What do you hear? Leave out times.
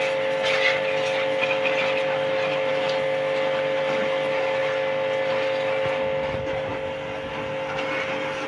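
Pressure washer running with a steady motor hum under the hiss of its water jet spraying.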